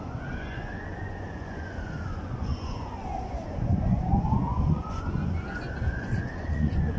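Emergency-vehicle siren wailing, its pitch slowly rising and falling twice, over a low rumble that grows louder about halfway through.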